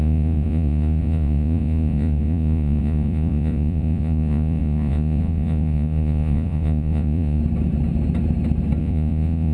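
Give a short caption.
Formula Offroad buggy's engine running steadily at low revs, heard from inside the open cockpit.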